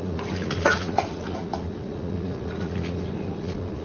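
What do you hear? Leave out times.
Kitchen handling sounds.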